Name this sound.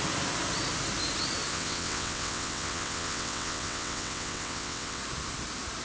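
ambient noise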